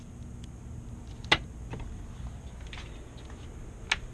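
Two sharp plastic clicks, one about one and a half seconds in and another near the end, from a car's door trim panel and its wiring connectors being handled after the panel has been pulled off, over a low steady background.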